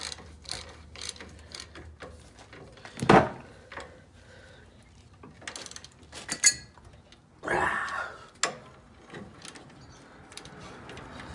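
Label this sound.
ratchet wrench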